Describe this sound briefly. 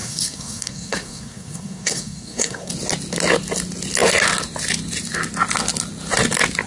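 Dry husk sheaths being torn and peeled off a fresh bamboo shoot by hand.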